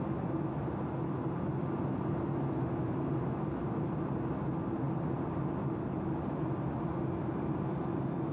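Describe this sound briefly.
Steady cabin noise inside a Boeing 737 MAX 8 in flight, heard beside its CFM LEAP-1B engine: a constant deep rush of engine and airflow with a faint high whine held steady on top.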